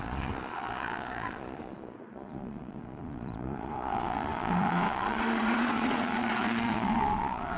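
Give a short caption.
BMW E46 saloon's engine revving hard and rising and falling in pitch as it is driven flat out through a cone course.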